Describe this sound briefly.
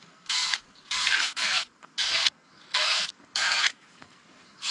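Cordless drill boring into a wooden beam in short bursts.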